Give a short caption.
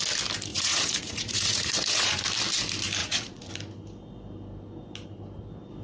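Clear cellophane lollipop wrappers crinkling and tearing as they are cut with scissors and peeled off. The crinkling comes in two long stretches.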